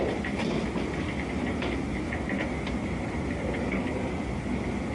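Diesel tanker truck fire burning: a steady low rumble with scattered sharp pops and crackles, the loudest two within the first second.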